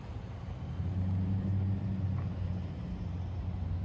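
Chevrolet Tahoe's V8 engine idling: a steady low hum that gets louder about a second in.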